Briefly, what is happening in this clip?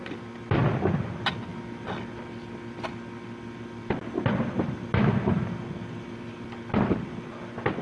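Aerial fireworks bursting.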